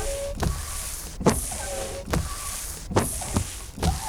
Sound effects > Vehicles
Ford 115 T350 - Windscreen wiper (edge top)
115, 2003, 2003-model, 2025, A2WS, August, Ford, Ford-Transit, France, FR-AV2, Mono, Old, Single-mic-mono, SM57, T350, Tascam, Van, Vehicle